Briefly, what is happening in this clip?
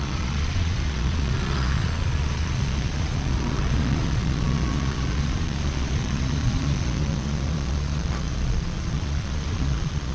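Steady wind rush and wet road noise picked up by a GoPro mounted on the hood of a moving car, driving through rain with other traffic around.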